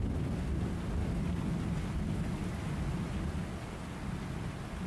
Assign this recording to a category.
Soundscapes > Nature